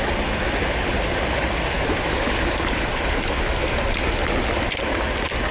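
Shallow creek water running over rocks, a steady rush, with a few sharp clicks about four and a half seconds in.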